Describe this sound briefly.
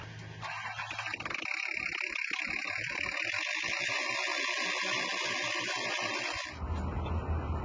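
A car engine running hard during a burnout with tyre noise.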